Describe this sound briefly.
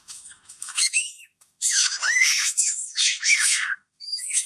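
Young long-tailed macaque screaming in repeated high-pitched bouts.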